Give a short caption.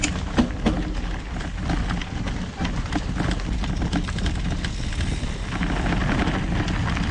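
Mountain bike ridden down dirt and rocky singletrack: steady low wind noise buffeting a bike-mounted camera's microphone, with knobby tyres rolling on dirt and occasional sharp knocks and rattles as the bike goes over roots and rocks.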